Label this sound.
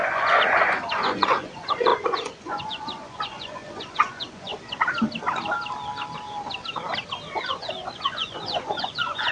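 chicken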